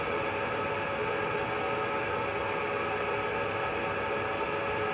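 Convection oven fan running: a steady drone with hiss that does not change.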